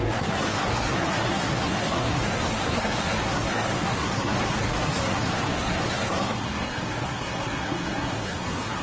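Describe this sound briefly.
Waterfall pouring, a steady rush of noise.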